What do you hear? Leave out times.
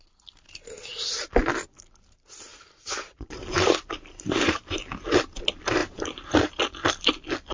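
Close-miked crunching bites and chewing of crispy breaded fried shrimp: rapid crackling crunches broken by two short pauses.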